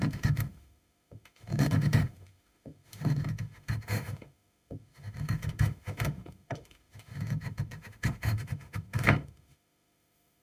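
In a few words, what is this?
file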